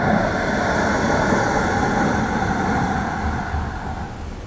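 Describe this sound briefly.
Ujjayi ("ocean") breath: one long, steady inhale through the sealed mouth's nose with a slight constriction at the back of the throat, giving a soft rushing wave of breath.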